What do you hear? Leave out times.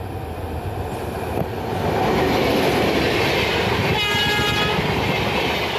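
Sanghamitra superfast express passing close at speed.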